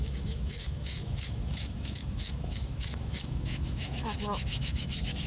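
Bristle scrub brush rubbing back and forth over a wet foot, in quick regular scraping strokes of about four a second.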